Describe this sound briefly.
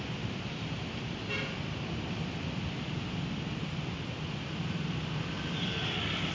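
Road traffic driving through floodwater: engines running and tyres sloshing through the water.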